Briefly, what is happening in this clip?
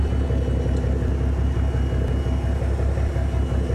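A fishing boat's engine running steadily, a low drone, with a faint steady high whine above it.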